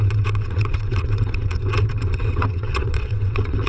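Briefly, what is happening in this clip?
Mountain bike ridden fast on a dirt trail, heard from a camera mounted on the bike: a steady low rumble of wind on the microphone with the tyre rolling over dirt, and frequent small rattles and knocks from the bumps.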